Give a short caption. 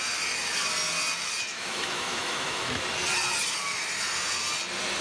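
Power saw cutting pine boards in a series of passes.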